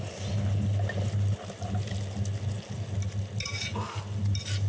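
Pan of braising juices with red wine and poultry stock sizzling and simmering on the hob, with a few clinks of kitchen utensils against dishes near the end.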